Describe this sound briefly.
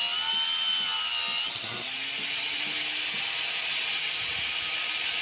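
Angle grinder with a cut-off disc cutting steel reinforcing bar into short lengths for tie-beam stirrups. The motor's whine sags in pitch as the disc bites, and a few times it briefly slows and picks up again between cuts.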